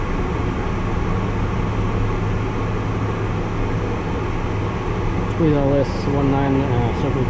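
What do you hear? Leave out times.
Small aircraft's engine running steadily, a constant drone heard inside the cockpit.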